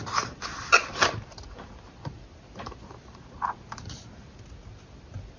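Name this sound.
cardboard box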